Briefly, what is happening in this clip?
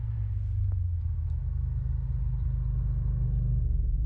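A snowmobile engine running with a deep, steady drone, growing steadily louder as it approaches.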